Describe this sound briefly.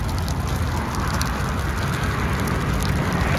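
A burning car and roadside brush crackling and popping. A car passes on the freeway.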